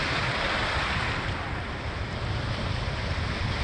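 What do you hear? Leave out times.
Waves washing onto the beach of Lake Nahuel Huapi in a series of surges, under wind buffeting the microphone with a steady low rumble.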